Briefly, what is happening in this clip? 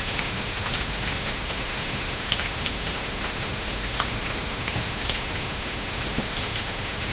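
Steady rain falling on shrub foliage and fallen leaves: an even hiss with many scattered sharp ticks of single drops.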